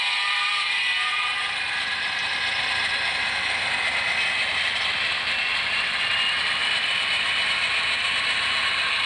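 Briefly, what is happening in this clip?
HO scale model diesel locomotive running along the track: a steady mechanical whir of motor, gears and wheels, with a thin high whine that drifts slowly up in pitch.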